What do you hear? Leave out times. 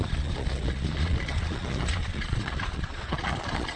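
Wind rushing over an action camera's microphone as a downhill mountain bike descends a dirt forest trail, with the tyres rumbling and the bike rattling over roots and bumps.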